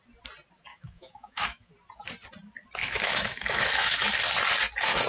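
A few faint taps of cards being handled, then, about three seconds in, the foil wrapper of a 2015-16 O-Pee-Chee Platinum hockey card pack crinkling and tearing as it is ripped open, for about two and a half seconds.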